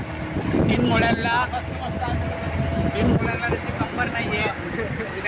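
Voices talking over the steady low running noise of a moving motorised chariot vehicle.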